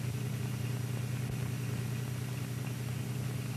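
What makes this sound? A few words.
hum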